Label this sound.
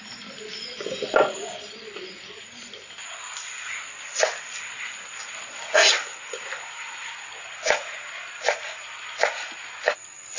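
knife chopping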